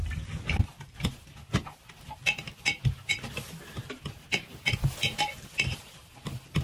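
A hand tool mashing watermelon chunks in a container to squeeze out the juice: irregular sharp clinks and knocks, some ringing briefly, with a low thud at the start.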